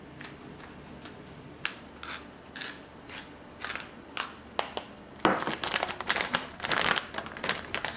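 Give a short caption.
Wooden spice mill grinding seasoning in short twists.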